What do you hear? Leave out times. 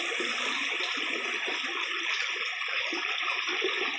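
Shallow creek water rushing and splashing steadily over a rocky bed.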